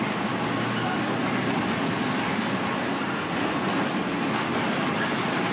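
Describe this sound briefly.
Loaded container wagons of a long intermodal freight train rolling steadily past. The sound is a continuous rumble with the repeated clatter of wheels over rail joints.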